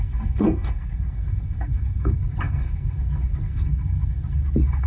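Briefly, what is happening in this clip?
Porcelain teacups being set onto saucers on a cloth-covered table: scattered soft clinks and knocks.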